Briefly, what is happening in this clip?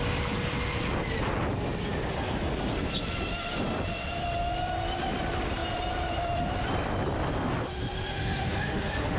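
Go-kart's motor whining as it drives a lap, the pitch climbing as it gathers speed and dropping sharply several times.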